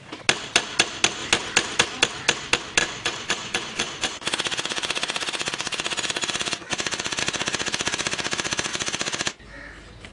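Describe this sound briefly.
Small hammer tapping a pin into the wooden katana handle held in a vise.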